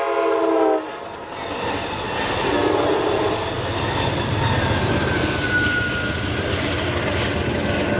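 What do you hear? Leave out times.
Amtrak California EMD F59PHI diesel locomotive running steadily as it passes with its bilevel cars.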